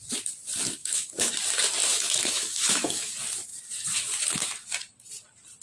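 Plastic courier bag crinkling and rustling as a cardboard box is pulled out of it and the bag is handled, in irregular crackles that die away about four and a half seconds in.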